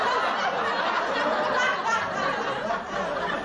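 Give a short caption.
Sitcom laugh track.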